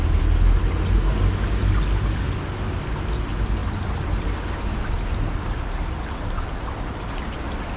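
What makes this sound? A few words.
water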